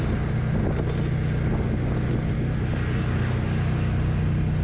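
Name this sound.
UTV engine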